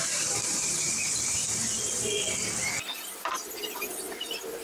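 Thickened tamarind sauce sizzling faintly in a wok and dying away just after the gas burner is switched off. It cuts off about three seconds in, and a single short knock follows half a second later.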